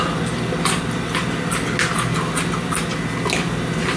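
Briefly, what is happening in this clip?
A man chewing and biting whole fresh 7 Pot Primo chili pods.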